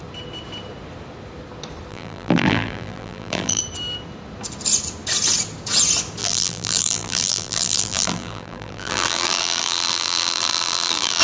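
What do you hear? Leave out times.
The small electric motors of a LEGO Technic model converted to RC, a 370-size DC drive motor and an SG90 steering servo, worked from a transmitter. There is a quick string of short buzzing blips.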